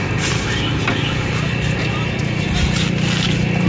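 A steady low vehicle hum with a few faint clicks.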